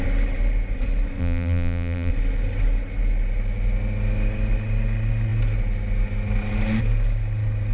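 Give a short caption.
Suzuki GSX-R1000R's inline-four engine running through an aftermarket exhaust while riding on the road.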